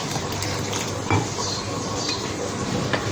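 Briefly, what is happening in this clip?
Kitchen handling sounds around a glass blender jar.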